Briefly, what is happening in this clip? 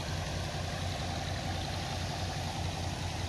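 Engine of a sand-dredging pump running steadily with a fast pulsing hum, under the hiss of high-pressure water jets spraying into wet sand.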